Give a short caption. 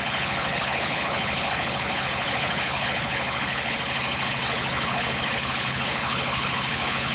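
Large sawmill band saw running and ripping lengthwise through a big log as it is fed along the saw table, a steady machine drone with a motor hum underneath.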